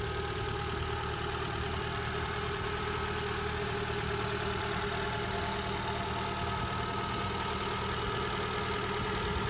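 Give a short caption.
Nissan fuel-injected engine of a 1991 TD2000 roadster idling steadily, heard close up through the open bonnet.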